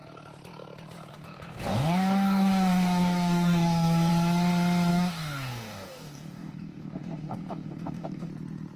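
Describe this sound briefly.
Two-stroke chainsaw cutting into the buttress roots of an anjili (wild jack) tree. It runs at full throttle in four long bursts, each dropping back with a falling pitch to a quiet idle.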